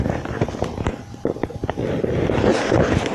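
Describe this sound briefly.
Irregular sharp clicks, taps and crackly rustles close to the microphone: handling noise as the camera is moved and fumbled.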